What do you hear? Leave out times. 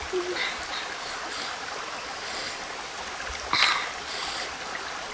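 Boiled freshwater mussel shells clicking and scraping against each other now and then as they are picked up and pulled open, over a steady rush of flowing stream water.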